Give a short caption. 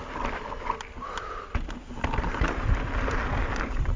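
Mountain bike rolling over rocky dirt singletrack: tyres crunching over gravel and rock, with frequent sharp clicks and knocks as the bike rattles over the rocks, over a steady low rumble.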